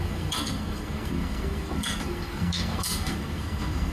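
Light handling of plastic PVC pipe and a pipe cutter: about five short, sharp clicks and taps spread out, over a low steady hum.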